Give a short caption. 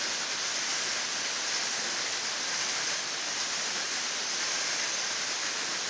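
Flow waterjet cutter engraving stone in low relief: the high-pressure water jet hisses steadily as it sprays over the slab in the water tank.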